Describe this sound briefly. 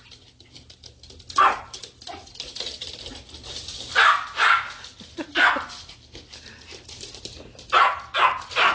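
A Morkie puppy (Maltese–Yorkshire terrier cross) barking in short, sharp yaps.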